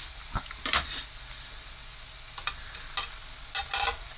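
Chicken-and-turkey burger patties and buns sizzling on an open contact grill: a steady hiss with scattered crackles, the sharpest about half a second in. Near the end, a brief rustle as a bun is lifted off the grill plate.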